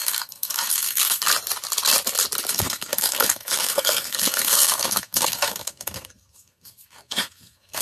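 Pokémon booster pack being torn open, its foil wrapper crinkling in dense crackles for about six and a half seconds, then only a few short rustles.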